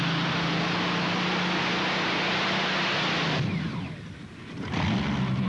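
Modified pulling tractor's engine running flat out under full load, a loud steady drone. About three and a half seconds in it is cut off and winds down with falling pitch as the pull ends. A loud rushing noise picks up again near the end.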